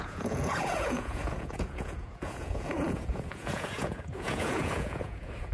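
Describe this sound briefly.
Rooftop tent's fabric door being unzipped in several long pulls.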